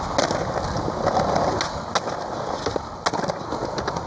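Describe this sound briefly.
Skateboard wheels rolling, with repeated sharp clacks of the board popping and landing tricks.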